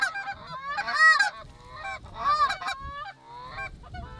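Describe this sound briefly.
Canada geese honking: separate rising-and-falling honks with short gaps.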